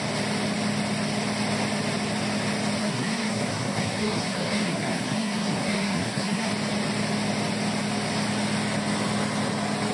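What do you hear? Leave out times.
FG Wilson 200 kVA diesel generator set running steadily at its governed 1500 rpm (50 Hz output), a constant low engine drone.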